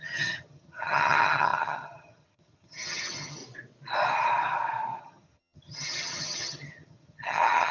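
A woman breathing slowly and deeply close to the microphone: about three full in-and-out breaths, each breath lasting around a second with short pauses between.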